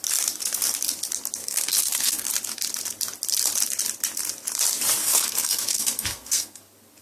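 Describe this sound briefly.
Plastic shrink-wrap torn open on a CD jewel case.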